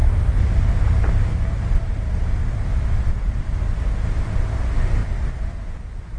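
Wind buffeting the microphone: a loud, steady low rumble, with a faint wavering whine underneath that eases off in the last second or so.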